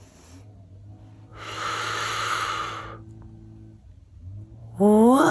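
A person's long, breathy exhale lasting about a second and a half, a little under one and a half seconds in. Near the end comes a short voiced "woof" in a human voice, its pitch rising then falling.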